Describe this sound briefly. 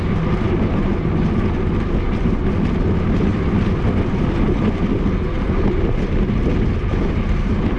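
Steady riding noise of a bicycle moving along a paved bike lane: even wind rush on the microphone over a low tyre rumble, unchanging throughout.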